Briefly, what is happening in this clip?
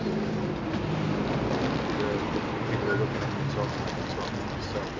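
A passing vehicle on the street.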